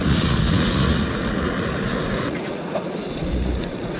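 MSR PocketRocket canister stove lit under a frying pan of butter: the gas catches with a sudden whoosh, loudest for the first second, then settles into a steady burner hiss.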